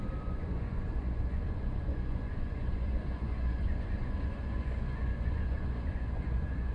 Sanchong District, New Taipei City - Xinzhuang Line (Taipei Metro)
from Sanchong Station to Touqianzhuang Station, Sony PCM D50 + Soundman OKM II